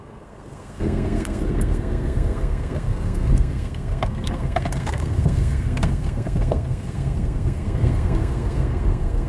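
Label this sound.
wind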